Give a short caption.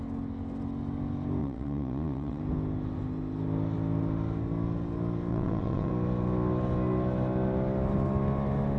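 Aprilia Tuono 660's parallel-twin engine under way, heard from the rider's seat with wind rush.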